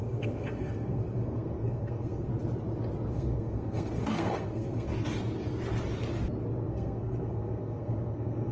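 A steady low hum, with a single short, sharp knock about four seconds in.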